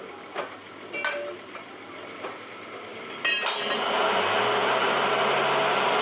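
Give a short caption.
Sharp metal clanks and clinks as a steel truck wheel rim is handled and clamped on a lathe chuck, several of them ringing briefly.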